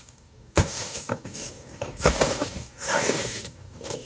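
Cardboard box and packaging being handled: scattered rustling and scraping, with one sharp knock a little over half a second in.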